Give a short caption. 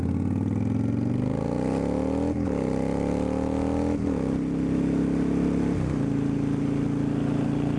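Yamaha V-twin cruiser motorcycle engine accelerating away through the gears.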